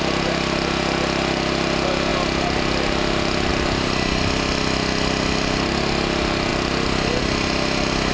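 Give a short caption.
Small engine of a hydraulic rescue-tool power unit running steadily, driving the jaws of life through their hoses.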